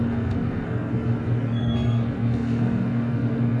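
Schindler passenger elevator car travelling up, a steady hum from the drive with a low rumble underneath; the hum stops just before the car arrives at the floor. A short high beep sounds about halfway through.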